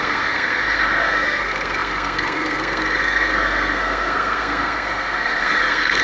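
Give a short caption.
Go-kart engines running steadily on track.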